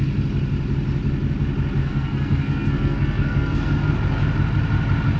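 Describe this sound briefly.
GMC Sierra's Duramax 6.6 L V8 turbodiesel running as the pickup drives slowly up toward the listener: a steady low rumble that grows louder as it comes closer.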